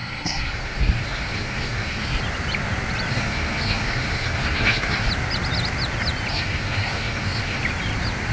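Newly hatched native chicks peeping continuously: many short, high peeps a second, overlapping and growing louder near the end.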